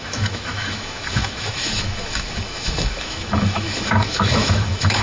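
Thumps and knocks in a small motorboat as a person moves about and shifts an inflatable towable tube, with sharp knocks about three and a half and four and a half seconds in, the second the loudest.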